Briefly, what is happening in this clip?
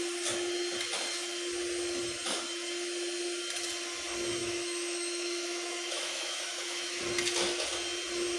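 A metal spoon scooping cooked rice from a large tray into a stainless-steel hotel pan, with soft scraping and a few sharp clinks of spoon on steel. Underneath is a steady machine hum with one constant tone.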